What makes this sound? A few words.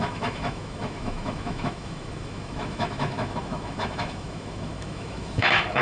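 palette knife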